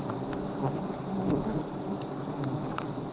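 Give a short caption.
Dense, steady buzzing of a swarm of wild honey bees around their nest as it is harvested, with a few sharp knocks and clicks from the hard comb being cut and handled.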